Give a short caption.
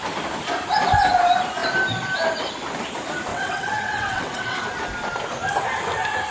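Domestic chickens clucking and calling: several short calls spread through, with a few faint clicks.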